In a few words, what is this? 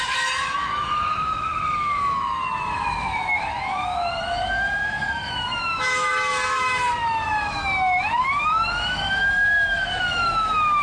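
siren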